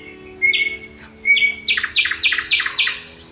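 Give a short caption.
Several songbirds singing with overlapping chirps and whistles.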